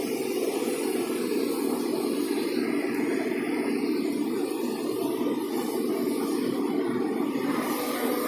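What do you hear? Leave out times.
Diesel engines of a Komatsu hydraulic excavator and a crawler bulldozer running steadily.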